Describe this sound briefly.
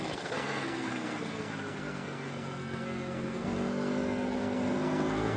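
Racing motorcycle engines heard from an onboard camera at speed, the revs climbing and dropping back again and again through gear changes and braking for corners, over a steady rush of wind noise.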